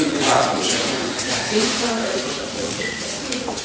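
Low, indistinct voices talking in a room.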